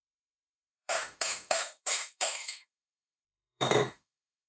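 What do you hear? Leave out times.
Metal utensil clinking against ceramic and metal bowls in short sharp taps.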